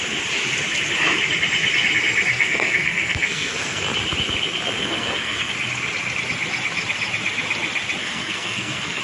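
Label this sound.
insects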